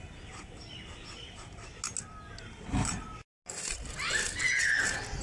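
Fish scales being scraped off a carp against the iron blade of a boti: short scratchy scrapes and clicks, with a longer rasping stretch about three and a half seconds in.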